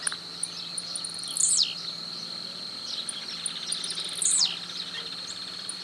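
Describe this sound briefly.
Wild birds and insects at dawn: a steady high-pitched insect drone runs throughout.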